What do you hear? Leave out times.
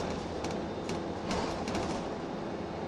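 Inside a Wright Eclipse single-deck bus on the move: steady engine and road noise, with the engine note rising and falling. Bursts of clicks and rattles come several times.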